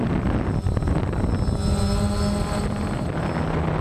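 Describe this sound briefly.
A camera drone's rotors whir steadily and loudly, recorded up close. The pitch of the motor tones shifts a few times.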